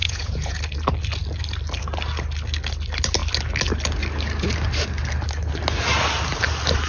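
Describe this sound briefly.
Raccoons faintly chewing and crunching almonds.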